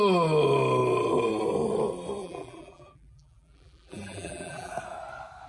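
A person's voice giving a long, spooky wail: the pitch swoops up and back down, then holds and fades out a little past the middle. A second, quieter moan follows near the end.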